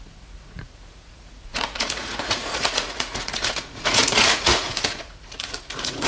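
Brown paper bag of freshly microwave-popped popcorn crinkling and rustling as its stapled, folded-over top is pulled open by hand, starting about one and a half seconds in, with a few louder crackles.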